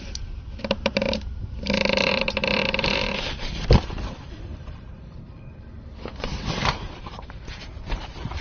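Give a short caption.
Hands handling wiring and tape: uneven scraping and rustling, with scattered clicks and knocks.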